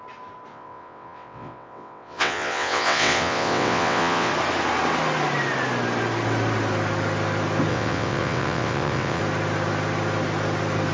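Jeep Grand Cherokee engine cranked and started, its speed sliding down from the start-up flare to a steady idle. It runs for about nine seconds and then cuts off suddenly near the end.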